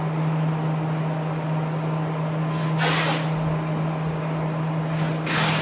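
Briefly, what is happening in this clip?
Steady low hum.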